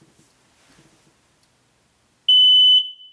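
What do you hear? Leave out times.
Newly installed hardwired smoke alarm running its test-and-reset sequence after its test button is pressed.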